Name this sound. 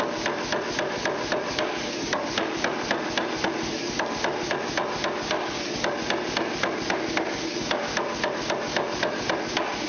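power hammer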